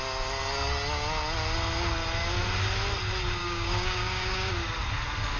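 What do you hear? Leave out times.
Rotax Max 125 cc two-stroke kart engine at racing speed, heard from the driver's helmet: its pitch climbs steadily down each straight with no gear-change steps and drops back for the corners, several times over. Heavy wind rumble on the microphone underneath.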